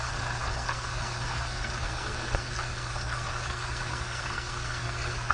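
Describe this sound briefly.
Chicken wings frying in a skillet of hot oil and melted butter: a steady sizzle with an occasional small pop as more wings are laid into the pan.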